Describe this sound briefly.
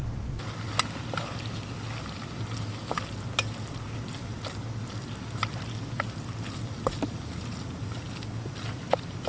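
A utensil clinking and scraping against a metal camping pot while pasta is stirred over a gas canister stove: irregular light clicks throughout, over a steady low hum.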